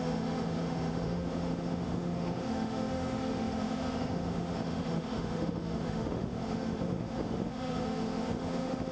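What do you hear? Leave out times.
Multirotor drone's brushless motors and propellers humming steadily, picked up by the camera on the drone itself; the pitch shifts a few times as the throttle changes.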